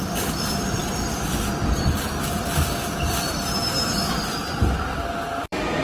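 Incheon Line 1 metro train braking to a stop in a station, heard from inside the car: low running rumble with a few knocks and a thin steady squeal over it. The sound breaks off abruptly near the end and gives way to a steadier hum.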